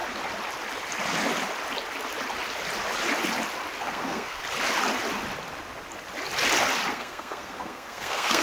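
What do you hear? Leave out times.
Small sea waves breaking and washing up a beach.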